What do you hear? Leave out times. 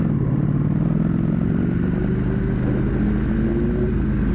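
Ducati Panigale V4 superbike with a Termignoni exhaust, heard from the rider's seat.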